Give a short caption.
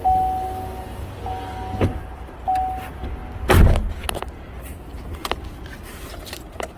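Keys jangling and clicking in a Chevrolet Silverado's ignition as the key is turned to on.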